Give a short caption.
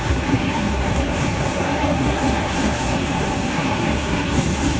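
Sydney Trains Waratah double-deck electric train pulling out and curving away: a steady rumble of wheels on track with a steady whine over it.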